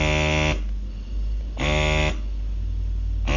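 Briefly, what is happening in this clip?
Aerocolor battery airbrush pen's small air pump buzzing steadily as it sprays ink through the marker tip. It cuts out and restarts several times.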